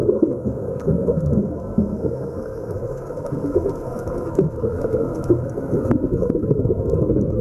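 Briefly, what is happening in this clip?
Underwater sound near a pod of bottlenose dolphins. A steady low rumble of water noise is the loudest part.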